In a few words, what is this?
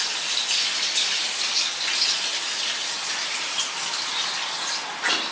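pouring water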